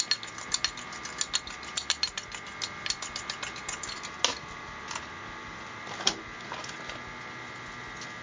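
Metal spoon clinking and scraping against a ceramic bowl while stirring a dry cornstarch, garlic powder, salt and pepper coating: quick clicks, several a second, for the first four seconds or so, then a few scattered louder knocks. A faint steady hum runs underneath.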